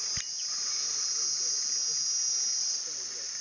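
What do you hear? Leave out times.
Steady high-pitched drone of an insect chorus.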